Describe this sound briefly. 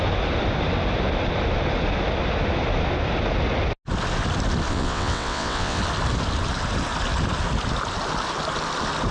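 Mountain stream rushing and splashing over rocks, a steady loud noise of running water, with gusts of wind on the microphone.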